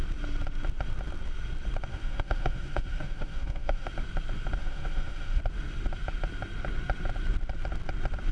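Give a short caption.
Wind buffeting the camera microphone and tyre rumble from a bicycle rolling along an asphalt road, with a steady hum and light rattling ticks throughout.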